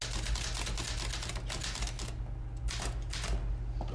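Manual typewriter being typed on: a quick run of key strikes, then slowing to a few single strokes in the second half.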